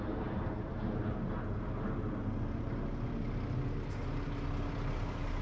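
Semi-truck tractor's diesel engine idling steadily.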